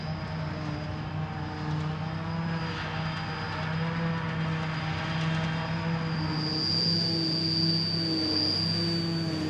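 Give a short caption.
Fendt 820 tractor driving a JF 1100 trailed forage harvester chopping grass, with a John Deere 7310R tractor running alongside: a steady engine drone under a high steady whine from the harvester. It grows louder.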